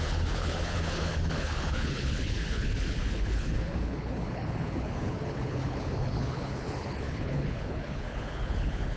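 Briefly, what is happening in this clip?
Traffic on a rain-wet city road.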